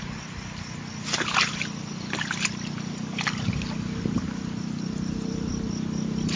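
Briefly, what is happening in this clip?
Hands squelching and splashing in shallow muddy water, with scattered wet slaps and trickles.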